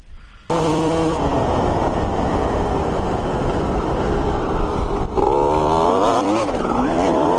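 Dirt bike engine running hard, starting abruptly about half a second in. Its pitch wavers up and down over the last few seconds as the rider works the throttle.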